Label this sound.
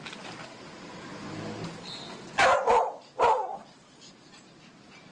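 dog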